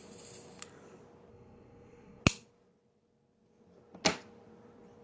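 Two sharp clicks nearly two seconds apart, with a fainter one near the end, over a faint steady hum.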